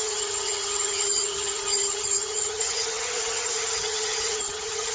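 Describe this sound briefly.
Dremel rotary tool with a cut-off wheel running at high speed, a steady whine whose pitch sags several times as the wheel bites into the metal connecting strips on a lithium-ion battery pack's cells.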